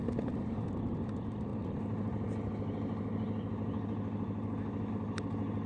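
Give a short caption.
A steady low engine drone runs throughout.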